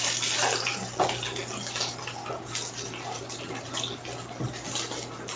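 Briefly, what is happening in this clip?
Rice patties sizzling in oil in a stainless steel frying pan: a steady high hiss with scattered small crackles, over a faint low hum.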